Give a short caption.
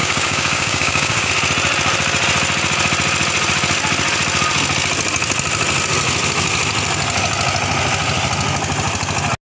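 Power tiller's engine running steadily while the machine ploughs through a flooded paddy field.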